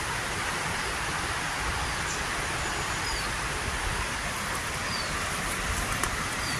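A shallow river rippling over a stony bed: a steady rushing hiss, with wind rumbling on the microphone. A small bird gives a few short, falling chirps.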